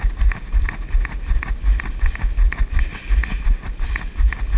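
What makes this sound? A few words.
footsteps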